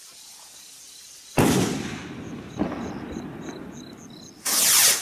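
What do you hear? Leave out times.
War Hawk firework rockets fired one after another.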